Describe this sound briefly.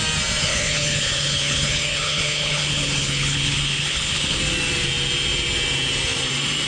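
Angle grinder with a cut-off wheel cutting through a car's sheet-steel radiator support: a steady, high-pitched whine with the grind of the wheel in the metal.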